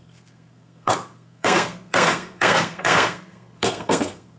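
Hammer blows on a chisel, about seven sharp strikes with a brief ring after each, driving the chisel into wooden knife-handle scales bonded to the steel tang with JB Weld epoxy to split them away. The blows come in a quick run, then a short pause and two or three more near the end.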